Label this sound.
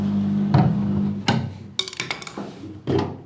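washing machine panel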